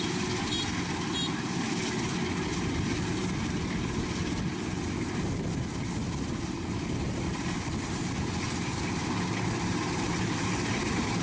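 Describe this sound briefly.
Kubota DC-93 combine harvester's diesel engine and threshing gear running steadily under load as it cuts rice, a constant even hum that never changes pitch.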